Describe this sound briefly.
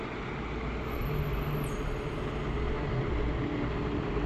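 Small waterfall and rocky stream rushing over stones, a steady rush of water.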